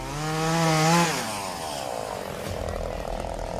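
Chainsaw revving up, holding for about a second, then dropping back, followed by a steady drone.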